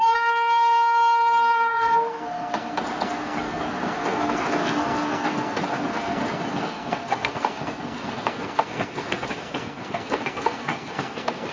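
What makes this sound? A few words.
passenger train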